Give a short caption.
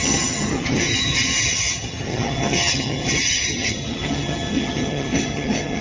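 SRT diesel-electric locomotive 5202 running slowly past with a train of LPG tank wagons: a low engine drone and wheels rolling on the rails.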